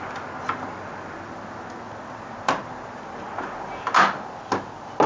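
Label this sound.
pry bar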